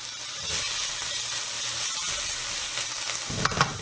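Diced onion and bell peppers sizzling in a hot nonstick wok as they are stirred around, a steady frying hiss, with a couple of sharp clicks from the utensil against the pan near the end.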